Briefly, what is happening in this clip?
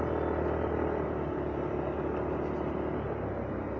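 Yamaha Aerox V2 scooter's single-cylinder 155 cc engine running at a steady cruise, with steady road and wind noise.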